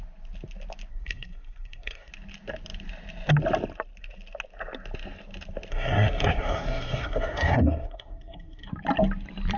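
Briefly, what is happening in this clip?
Underwater noise with water gurgling and three sharp knocks from a rubber-band speargun and its spear.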